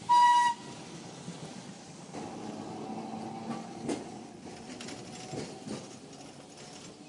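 A tram running along a city street: a steady low rumble of the car on its rails, with a few sharp clacks of the wheels over rail joints. A short, high horn beep sounds about half a second in.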